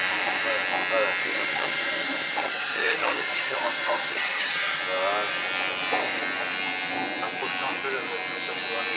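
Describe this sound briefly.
Handheld electric shaver buzzing steadily as it is run over the face, with quiet talk over it at times.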